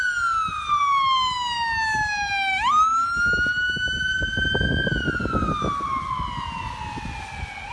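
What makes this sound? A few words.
ambulance siren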